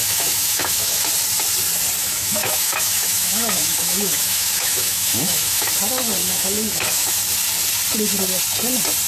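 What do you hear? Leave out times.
Wooden spatula stirring and scraping potato wedges and ridge gourd pieces around a non-stick frying pan, over a steady sizzle of the vegetables dry-frying without oil. The spatula knocks sharply against the pan now and then.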